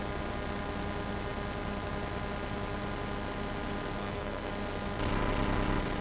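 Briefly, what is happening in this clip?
Steady hiss and electrical hum with no distinct event.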